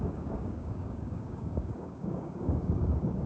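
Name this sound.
thunder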